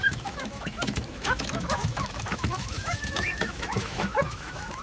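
Red golden pheasant chicks giving short, soft peeps and chirps, with faint scratchy clicks of pecking at grain on a concrete floor.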